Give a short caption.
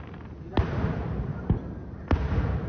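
Aerial firework shells bursting.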